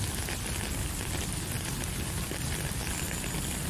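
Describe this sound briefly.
Steady rain falling on a puddle and a wet gravel path: a dense, even patter of drops with an occasional sharper drip.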